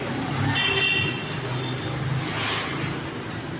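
The echoing tail of a loud shout in a bare room, dying away just after the start, then a steady background of distant road traffic with a faint pitched sound about half a second in.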